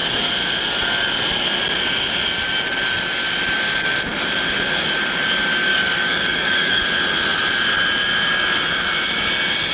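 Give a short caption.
Jet engines of the Boeing 367-80 'Dash 80' prototype, Pratt & Whitney JT3 turbojets, running steadily as the airplane moves along the ground: a constant high-pitched turbine whine over a steady rush of jet noise.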